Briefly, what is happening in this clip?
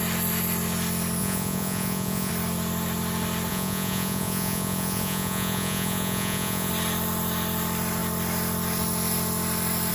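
Airbrush and its compressor running with a steady hum and the hiss of white paint spraying onto a plastic model body.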